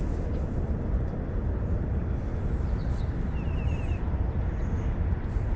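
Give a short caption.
Birds calling in a few short, quick series of high notes over a steady low outdoor rumble.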